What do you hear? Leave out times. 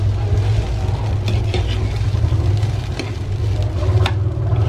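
Spatula stirring and scraping rice in a hot frying pan, mixing it with oyster sauce, with a soft sizzle and a few sharp taps of the spatula on the pan.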